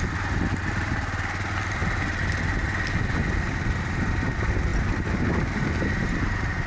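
A vehicle engine running while driving along a rough dirt track, with a heavy low rumble and a steady higher whine. It cuts off suddenly near the end.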